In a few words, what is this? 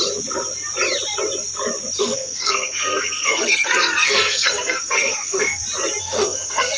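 hand milking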